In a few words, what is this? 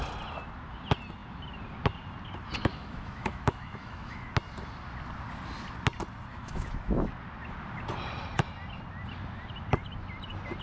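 basketball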